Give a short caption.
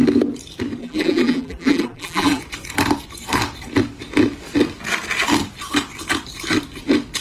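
Thin shards of ice being bitten and chewed in the mouth.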